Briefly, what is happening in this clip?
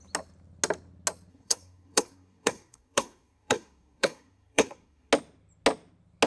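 Steel bolt being driven through a wooden post into the deck frame with a hammer.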